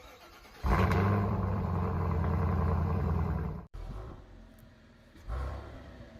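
A loud, steady engine-like drone, which stops suddenly about three and a half seconds in. After it, a stock Chevrolet Impala V6 exhaust idles quietly with two short throttle blips near the end.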